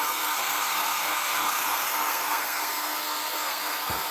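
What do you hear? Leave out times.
Handheld hot-air blower running steadily.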